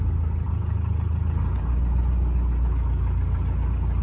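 A boat engine running steadily at a low, even idle-like speed.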